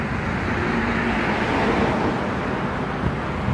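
Street traffic: a steady rush of road noise that swells and fades over a couple of seconds, as a car passes.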